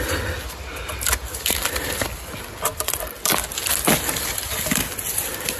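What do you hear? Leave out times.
Birch bark being cut with a knife and torn away from a birch log: crackling and tearing with a few sharp snaps.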